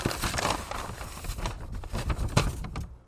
Sound effects > Objects / House appliances
Rummaging through a paper bag.